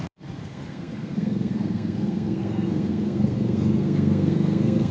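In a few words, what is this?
vehicle engine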